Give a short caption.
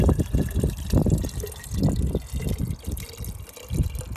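Water pouring in a thin stream from the corner of a plastic bag into a metal water bottle, trickling and gurgling unevenly as the bottle fills.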